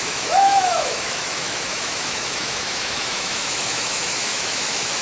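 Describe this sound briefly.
Waterfall and stream, a steady rush of falling and tumbling water over rock.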